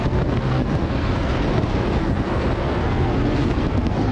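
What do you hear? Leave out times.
Alfa Romeo 4C's turbocharged four-cylinder engine running at speed on an autocross course, its note low under a steady rush of wind over an exterior-mounted microphone.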